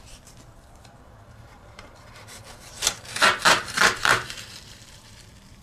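Masking tape pulled off the roll in four quick rips, about three seconds in, amid light handling rustle.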